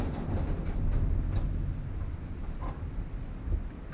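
Hand wrench working the rod-eye bolt on a hydraulic cylinder held in a vise: scattered sharp metal clicks and clinks over a steady low rumble.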